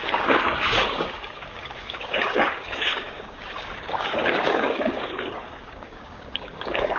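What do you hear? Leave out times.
Sea water: a steady wash of water.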